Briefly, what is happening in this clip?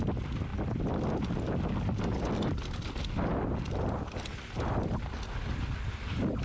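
Mountain bike riding fast down a rocky dirt trail, heard from a bike- or rider-mounted action camera. The airflow makes loud, continuous wind buffeting on the microphone, and under it the tyres crunch over dirt and stones and the bike clatters and knocks irregularly over the rough ground.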